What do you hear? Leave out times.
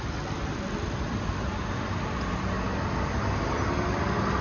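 Street traffic at an intersection.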